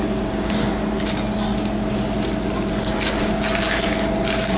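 Yogurt being spooned onto ground beef in a bowl: faint soft squishing and light spoon taps, over a steady low hum.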